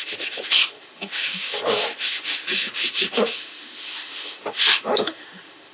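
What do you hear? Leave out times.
A paint-soaked baby wipe scrubbed back and forth over a laser-cut wooden arch: a rapid run of short rubbing strokes, applying thinned paint like a stain.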